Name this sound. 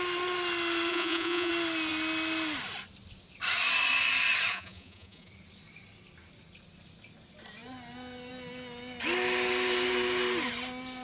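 RC excavator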